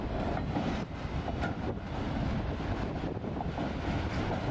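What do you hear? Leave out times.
Autorack freight cars rolling past a grade crossing: a steady rumble of steel wheels on rail with the clickety-clack of wheels over rail joints.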